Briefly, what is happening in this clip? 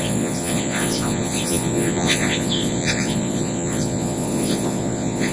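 Outdoor ambience of insects trilling in one steady high note, with a few short bird chirps.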